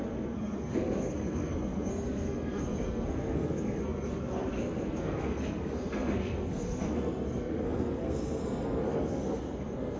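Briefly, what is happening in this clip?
81-717/714 metro train heard from inside the car as it pulls away.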